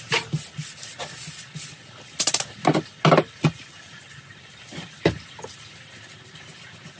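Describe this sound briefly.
Irregular small knocks, clicks and scrapes of a metal casting flask and hand tools being handled and set down on a stone worktop.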